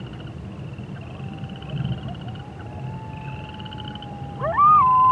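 Frogs and toads trilling in a chorus at night, with a coyote's faint, drawn-out howls. About four seconds in, a loud coyote howl rises sharply in pitch and then holds steady on one note.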